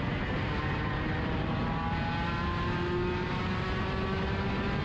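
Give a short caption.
Race car engine heard from inside the cockpit under practice laps.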